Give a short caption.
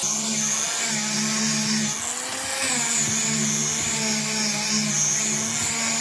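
Angle grinder fitted with a sanding disc, running as it sands a thin wooden slat. Its motor whine repeatedly dips in pitch and recovers as the disc is pressed into the wood and eased off.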